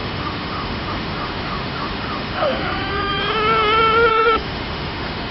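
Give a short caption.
Porcupine vocalizing while it eats.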